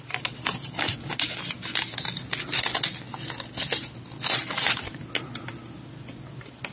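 A plastic-model kit's decal sheet and its paper cover crinkling and rustling as fingers flex and turn them: a quick, irregular run of small crackles that dies away about five and a half seconds in.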